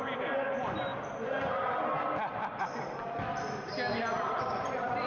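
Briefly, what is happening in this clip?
Basketball bouncing on a gym floor during play, in repeated sharp thuds, with players' voices and calls echoing in the hall.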